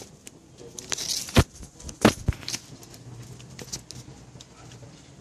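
Raindrops dripping and pattering into a muddy puddle, with a few sharp taps about one and a half and two and a half seconds in.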